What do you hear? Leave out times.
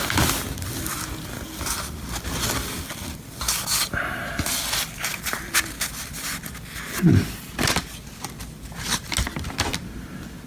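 Paper-and-card handling noise from 1990 Fleer basketball cards being sorted through: soft rustling, sliding and small clicks, with three sharper knocks spread through.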